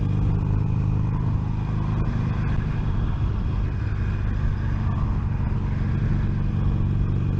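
Motorcycle engine drone and wind rush heard inside a crash helmet through a microphone sewn into the helmet's cheek pad, as the bike accelerates at road speed.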